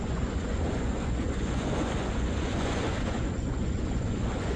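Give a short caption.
Small waves washing on a sandy beach in a steady, gently swelling hiss, with a low wind rumble on the microphone.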